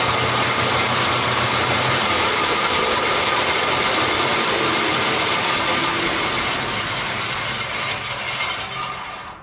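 Bandsaw running with a steady mechanical rattle, used here for cutting black Delrin parts off their carrier; the sound stops near the end.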